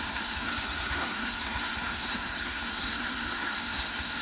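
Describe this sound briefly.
Large band sawmill running steadily, its blade cutting lengthwise through a mahogany log, a constant loud mechanical drone with a steady whine over it.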